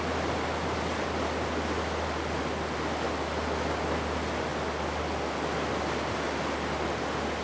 福興村, Ji'an Township - waterways
Streams of sound, Very Hot weather, Farmland irrigation waterways
Zoom H2n MS+XY
Hualien County, Ji-an Township, 花23鄉道, 28 August 2014, 08:31